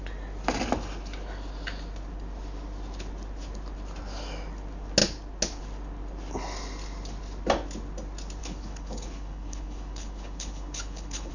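Scattered metal clicks, taps and knocks from hands and tools working on the alternator and engine parts under a car's bonnet, with a few sharper knocks and a run of small ticks later on.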